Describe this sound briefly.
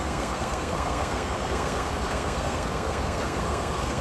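Shallow creek water rushing over a rock ledge and breaking into white water: a steady, unbroken splashing rush.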